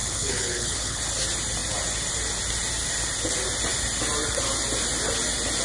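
Steady hissing background noise with a low hum underneath, and faint voices in the background.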